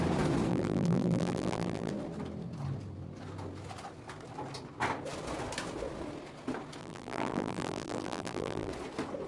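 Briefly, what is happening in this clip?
Domestic pigeons cooing in and around their loft, several birds at once, with a few sharp clacks mixed in.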